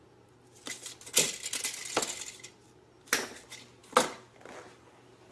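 Cutters snipping through quarter-inch rubber hose, and tools and hose knocking on a workbench: a run of sharp clicks and crunches about a second in, then two more sharp knocks a couple of seconds later.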